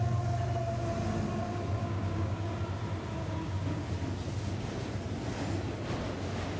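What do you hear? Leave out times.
Union Pacific diesel freight locomotives drawing near and passing with a steady low engine drone.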